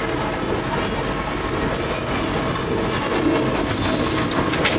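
Shoe-factory machinery running: a pneumatic shoe-making machine working on shoes held on lasts gives a steady mechanical noise, with a few sharp clicks near the end.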